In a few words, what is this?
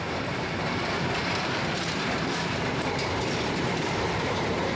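freight train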